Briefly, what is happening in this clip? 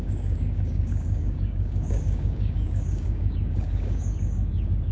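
A steady low outdoor rumble.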